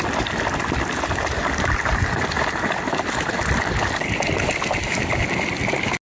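Tomato paste bubbling as it cooks down, with many irregular small pops; it cuts off suddenly near the end.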